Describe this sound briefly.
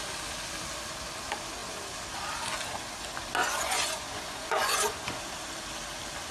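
Chopped tripe and offal for dulet sizzling steadily in a frying pan while being stirred, with a few sharp clinks and scrapes of the utensil against the pan.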